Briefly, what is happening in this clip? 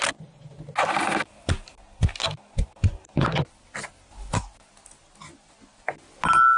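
Homemade ginger brown sugar.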